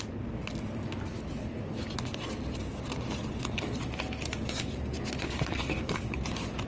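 A small folded paper slip being unfolded and flattened by hand: soft paper crinkling with many small crackles scattered throughout.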